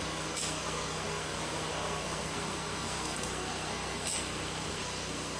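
A few light, sharp metallic clicks from small engine parts being handled by hand, over a steady low hum.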